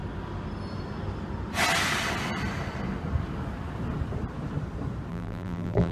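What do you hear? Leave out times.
Seibu 2000 series electric train standing at the platform.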